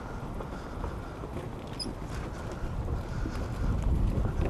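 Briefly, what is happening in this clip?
Wind rumbling and buffeting on an action camera's microphone, a steady low noise with no voices over it.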